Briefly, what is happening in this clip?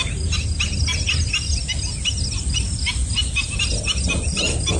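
Lakeside ambience of many small birds chirping and calling in quick short notes, with a faint steady high insect trill and a low rumble underneath.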